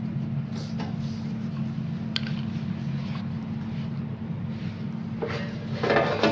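Small handling sounds of a screwdriver backing screws out of an inverter welding machine's sheet-metal casing, with a sharp click about two and a half seconds in and a cluster of clinks near the end as the loose screws are set down on the concrete floor, over a steady low hum.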